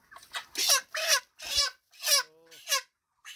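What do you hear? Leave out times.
Broiler chickens calling.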